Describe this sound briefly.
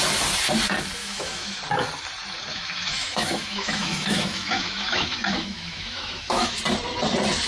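Raw chicken pieces frying in hot oil and spice paste in a metal wok, sizzling as a metal spatula scrapes and clinks against the pan.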